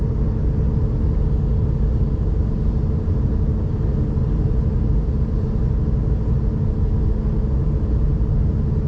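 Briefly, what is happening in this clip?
S-Bahn passenger train running at speed, heard from inside the carriage: a steady rumble of the train on the track with a constant hum over it.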